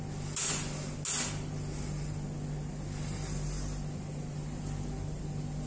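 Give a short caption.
Mitsubishi passenger elevator car travelling upward, with a steady low hum.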